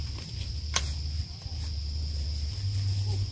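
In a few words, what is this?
hoe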